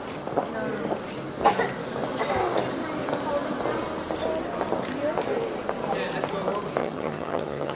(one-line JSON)
{"title": "Paris, Rue Montorgueil", "date": "2010-12-30 18:29:00", "description": "Closing time of seafood and fruit shops on Rue Montorgueil. Every business has an end.", "latitude": "48.87", "longitude": "2.35", "altitude": "49", "timezone": "Europe/Paris"}